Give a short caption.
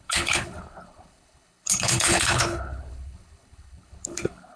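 Typing on a computer keyboard in several short flurries of keystrokes with pauses between them.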